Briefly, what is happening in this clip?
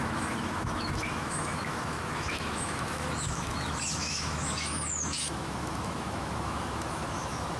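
Birds chirping.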